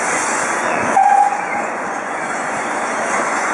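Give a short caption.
Train hauled by GWR 4200-class steam tank engine 4247 pulling away, a steady running noise from the engine and coaches.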